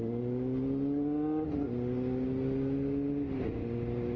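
Motorcycle engine pulling away under acceleration, heard from the rider's seat: the revs climb, drop at an upshift a little under two seconds in, climb again and drop at a second upshift near the end.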